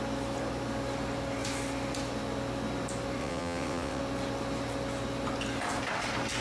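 Steady low room hum, with a few faint ticks and, about five and a half seconds in, a short cluster of rustling scrapes from paper and pencil being handled on a table.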